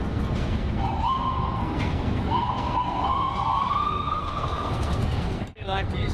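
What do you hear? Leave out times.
A distant siren wailing, rising slowly in pitch in two long sweeps, over a steady low rumble of outdoor noise.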